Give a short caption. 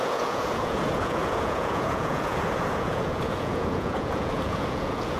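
Boats running at speed through choppy inlet water: a steady engine drone under the rush of wake spray and waves, with wind buffeting the microphone.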